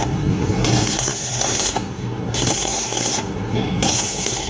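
Stick-welding arc crackling and hissing in short bursts of about a second, stopping and restarting three times, as weld is built up on the worn bearing seat of a truck wheel hub.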